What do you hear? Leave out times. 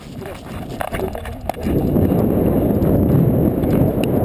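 Wind buffeting the camera microphone during a tandem paraglider's running launch, with irregular knocks and clicks from footfalls and the harness and straps.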